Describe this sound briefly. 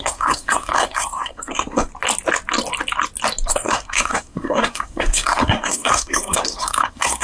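Close-miked chewing and crunching of raw gizzard shad eaten bones and all: a dense, irregular run of crisp bites and crunches.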